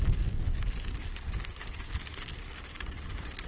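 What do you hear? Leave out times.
Bicycle rolling along a sandy dirt road, with many small clicks and crackles from the tyres and bike.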